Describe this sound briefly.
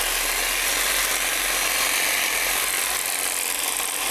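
Electric hedge trimmer running steadily, its reciprocating blades cutting through thuja foliage as it is drawn along the tree.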